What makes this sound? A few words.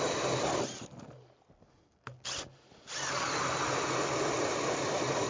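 ice auger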